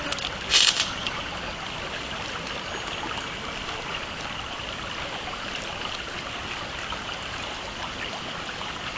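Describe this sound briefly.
Steady rushing of a stream.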